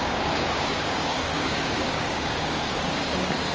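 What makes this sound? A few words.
outdoor ambience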